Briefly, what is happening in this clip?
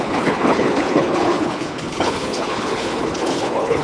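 Moving passenger train heard from inside a K1 executive coach.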